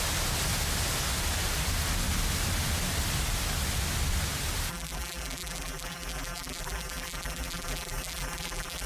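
Steady hiss of rain and wind, with a low thunder rumble that dies away about halfway through.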